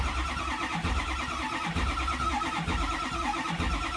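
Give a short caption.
Ford 6.0-liter Power Stroke V8 diesel cranking steadily on the starter without firing.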